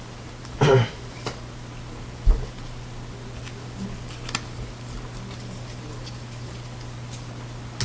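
Sleeved trading cards being handled and set down on a table: a few scattered light clicks and taps of card and plastic, over a steady low hum.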